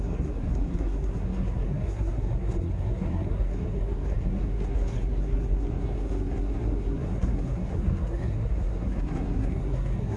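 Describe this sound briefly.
Semi truck's diesel engine running steadily at highway cruising speed, with tyre and road noise, heard from inside the cab. A low, even drone with a steady hum and no changes.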